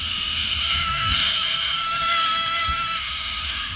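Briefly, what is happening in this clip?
Zipline trolley pulleys running along a steel cable: a steady whine that rises slowly in pitch over rushing wind.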